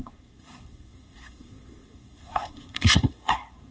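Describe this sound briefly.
LEGO bricks clacking as a brick-built toy pistol is handled and reloaded: a series of sharp plastic clicks and clacks.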